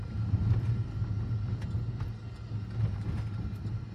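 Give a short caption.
Low road rumble of a car heard from inside the cabin while driving.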